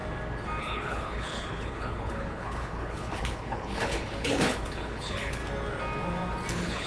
Ciaotou - Beverage stores
in the Beverage stores, Traffic Noise, Sony ECM-MS907, Sony Hi-MD MZ-RH1
橋頭區 (Ciaotou), 高雄市 (Kaohsiung City), 中華民國, 29 March 2012